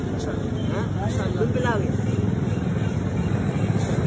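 Steady road-traffic noise, a low rumble of motorbike and car engines, with people's voices talking over it.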